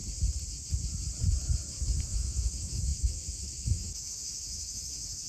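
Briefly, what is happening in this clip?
A steady, high-pitched insect chorus runs throughout.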